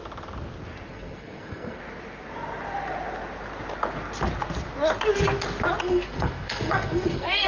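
Table tennis rally: the plastic ball clicking sharply off the rackets and the table in quick, irregular succession. The rally starts about halfway through and lasts about three seconds, after a quiet stretch of hall noise.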